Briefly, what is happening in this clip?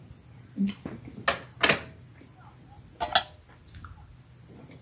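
Eating sounds while bread is used to mop up a plate: chewing and mouth clicks, with a scattering of short knocks and clicks from the plate being handled.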